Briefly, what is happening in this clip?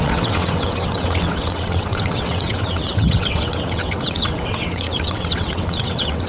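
Chicks peeping: rapid, repeated high cheeps, each falling in pitch, going on throughout, over a steady high-pitched whine.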